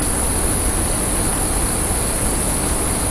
Soundscapes > Nature
250811 04h42 Albi Pratgraussals SE Lake - NT5o
2025, 81000, Albi, August, City, Early-morning, France, FR-AV2, Lake, Mono, night, NT5-o, NT5o, Occitanie, Omni, Park, Pratgraussals, Rode, Single-mic-mono, Tarn, Tascam